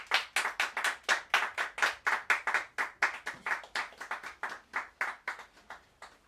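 Applause from a small audience, the claps at about four a second, growing fainter and dying away toward the end.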